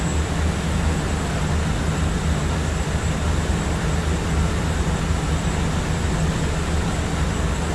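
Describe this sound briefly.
Jet airliner cabin noise in cruising flight: a steady, unchanging low hum and rush of engine and airflow noise, heaviest in the bass, with a faint thin high whine on top.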